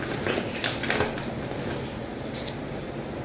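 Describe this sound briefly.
Scattered light clicks and knocks of things being handled, over a steady low hum.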